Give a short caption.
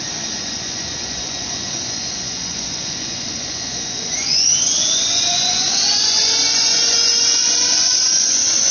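Electric CopterX 450 RC helicopter's motor and rotor spooling up.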